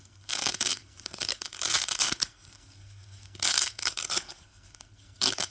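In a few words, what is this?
velcro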